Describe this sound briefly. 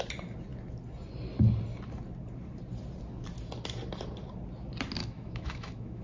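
Condiment bottles being handled on a table.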